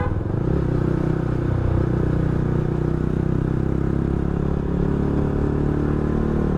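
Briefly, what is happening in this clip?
Yamaha R15's single-cylinder engine running at a steady cruise while riding.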